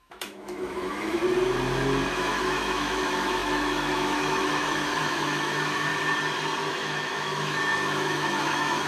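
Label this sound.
vacuum cleaner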